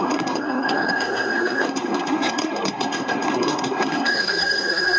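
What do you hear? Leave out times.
Miniature live-steam locomotive running along its track, a steady rushing mix of exhaust and wheels on rail.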